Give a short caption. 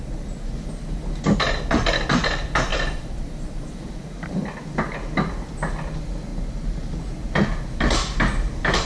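Rail-guided bobsled car (mountain coaster) running down its steel track: a steady rumble of the wheels on the rails with frequent clicks and clatter at the rail joints.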